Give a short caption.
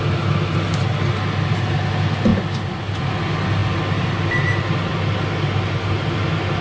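Steady low mechanical hum, with a few short knocks and clicks as bottles and a frying pan are handled on a gas stove.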